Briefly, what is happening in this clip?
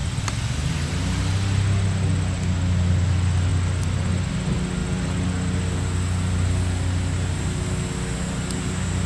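A steady low engine drone, gliding up and down in pitch a few times.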